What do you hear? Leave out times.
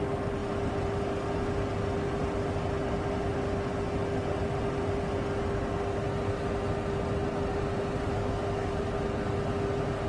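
Steady, unchanging Boeing 737 Classic flight-deck noise during descent: a constant rush of air and machinery noise with one held hum running through it.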